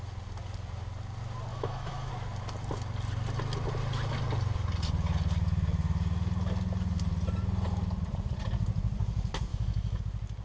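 A steady low rumble that swells midway and eases near the end, with a few sharp crackles from the wood fire burning in the pit beside the microphone.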